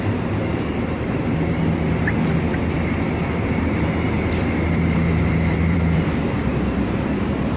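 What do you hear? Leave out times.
Road traffic on the street.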